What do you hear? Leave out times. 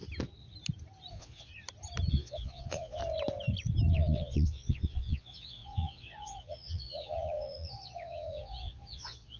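Wild birds calling: many small birds chirping high and quick, over a lower bird call repeated again and again in pairs of short falling notes.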